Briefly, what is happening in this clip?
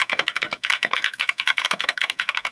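Fast typing on a mechanical keyboard with Novelkeys x Kailh Cream linear switches, MT3 dye-sub PBT keycaps and an FR4 plate in an aluminium case: a dense clatter of keystrokes with a few brief pauses.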